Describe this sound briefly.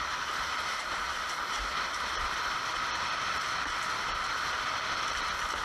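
Wind rushing over the microphone and water hissing past a windsurf board sailing fast through chop, with frequent knocks and thuds as the board slaps the waves. The rush slowly grows louder.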